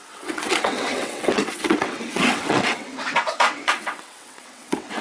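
Cardboard firework cake box being handled and turned over by hand: a run of rustles, scrapes and light knocks, then a brief second flurry near the end.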